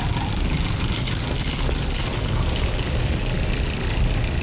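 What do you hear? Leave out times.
Mechanism of a moving butterfly cat toy running, a steady whirr full of fast fine clicking, with a couple of louder knocks.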